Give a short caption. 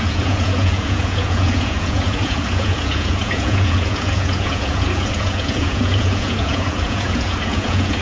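Water from a small pond waterfall spout pouring and splashing steadily into a koi pond, with a low steady hum underneath.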